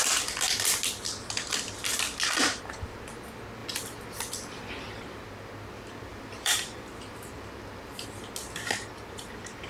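A trading card being handled and fitted into a plastic magnetic card holder: rustling and crinkling for about three seconds, then two sharp plastic clicks, about six and a half and eight and a half seconds in.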